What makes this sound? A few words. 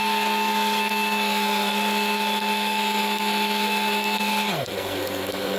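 engine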